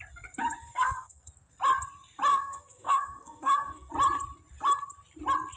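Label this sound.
rail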